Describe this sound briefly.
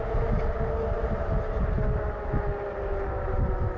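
Motorcycle engine running at a steady cruise.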